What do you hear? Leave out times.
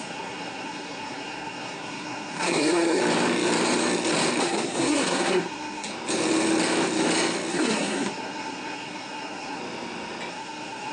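Electric wood lathe motor running steadily. Over it come four long spells of loud rasping as a tool works the wood.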